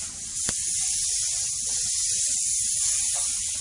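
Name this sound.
spray gun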